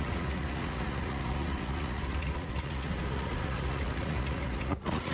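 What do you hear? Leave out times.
Daewoo Lanos sedan rolling slowly on tiny wheels over a gravel road: the engine running with a steady rattling, grinding noise from the small wheels on the surface.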